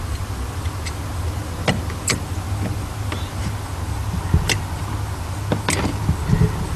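A handful of short, sharp metallic clicks as locking pliers grip and work a hose clamp onto a hose, two of them close together about one and a half seconds in, over a low steady rumble.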